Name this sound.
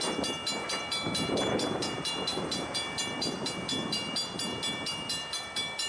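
bell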